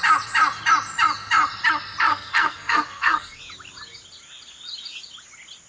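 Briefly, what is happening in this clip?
Farmyard animals.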